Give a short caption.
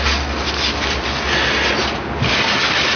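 Paper tissue rustling and rubbing against a motorcycle brake caliper as it soaks up brake fluid seeping from a cracked banjo bolt.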